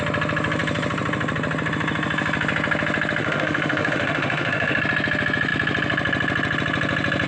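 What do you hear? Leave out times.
Single-cylinder diesel engine of a two-wheel hand tractor running steadily under load as it drags a harrow through a flooded rice paddy.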